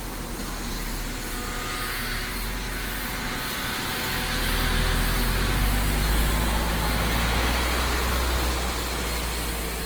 北河村活動中心, Gongguan Township - Small settlements in the mountains
Small settlements in the mountains, traffic sound, The sound of birds, The dog sound came from afar, Binaural recordings, Sony PCM D100+ Soundman OKM II